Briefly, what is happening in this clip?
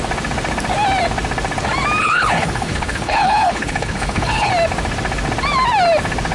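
A cat mewing faintly.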